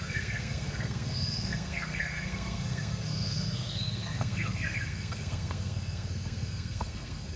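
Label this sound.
rumble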